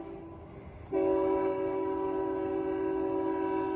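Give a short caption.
Diesel switcher locomotive's air horn sounding a chord in the grade-crossing pattern: long, long, short, long blasts. Between the blasts the locomotive and its freight cars are heard rumbling past.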